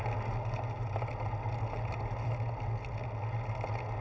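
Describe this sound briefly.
Wind and road noise on a handlebar-mounted GoPro Hero 4 on a moving bicycle: a steady low rumble.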